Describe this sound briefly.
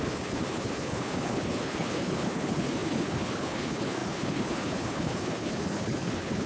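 Fast-flowing shallow stream rushing over stones, a steady, even rush of water.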